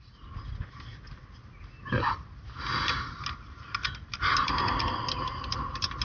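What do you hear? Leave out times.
Climbing rope being handled and pulled through metal anchor rings and carabiners while a top anchor is rigged for lowering: short bursts of rope rubbing.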